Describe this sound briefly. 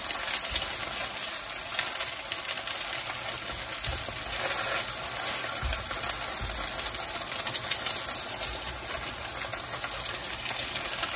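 Vegan mock duck frying in hot oil in a pan: a steady sizzle with scattered faint crackles.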